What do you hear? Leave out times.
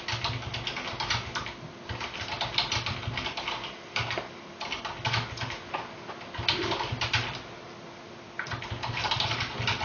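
Typing on a computer keyboard in short bursts of rapid key clicks with brief pauses between, over a faint steady hum.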